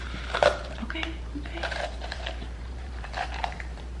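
Plastic bell pepper stem remover being pushed and twisted into the stem end of a raw bell pepper, the pepper's flesh giving short, irregular crackles and crunches, the loudest about half a second in.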